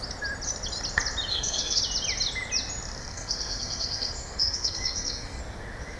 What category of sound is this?
Soundscapes > Nature